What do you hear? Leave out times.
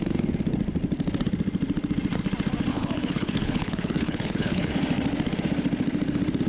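A 212cc single-cylinder four-stroke engine driving a motorised kayak, running steadily at high throttle, with water rushing and splashing along the hull.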